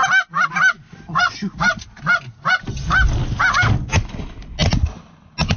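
Rapid, loud goose honking, then a quick volley of shotgun shots at geese flying over the decoys, starting about three and a half seconds in.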